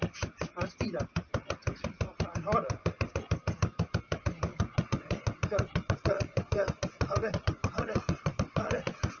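A rapid, steady flurry of gloved punches hitting a handheld strike shield, about six impacts a second.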